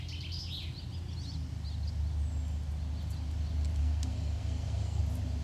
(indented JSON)
{
  "title": "Laren, Nederland - Henhouse",
  "date": "2015-07-18 10:15:00",
  "description": "Chickens making little noises while eating.\nInternal mics of the Zoom H2",
  "latitude": "52.19",
  "longitude": "6.36",
  "altitude": "11",
  "timezone": "Europe/Amsterdam"
}